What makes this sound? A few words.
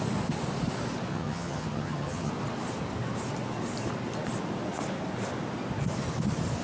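spray can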